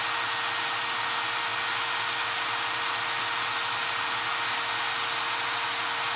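Milwaukee M18 Fuel Gen 3 hammer drill's brushless motor running steadily with no load, a steady whine over a hiss. The drill is overheating with nothing to drive, which the owner takes for a defect.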